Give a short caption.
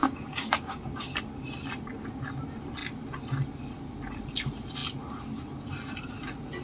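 Close-miked eating by hand: wet chewing and mouth clicks, many short sharp clicks in irregular succession.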